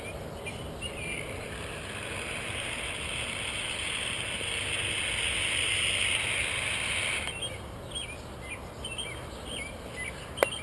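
Aerosol can of expanding spray foam hissing as foam is dispensed through its straw nozzle into a soda bottle; the hiss swells and then stops about seven and a half seconds in. Birds chirp in the background, and there is a single sharp click near the end.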